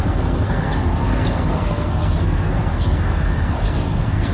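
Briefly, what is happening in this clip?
Birds chirping outdoors.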